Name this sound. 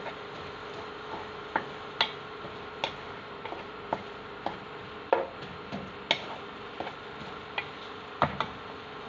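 stirring pot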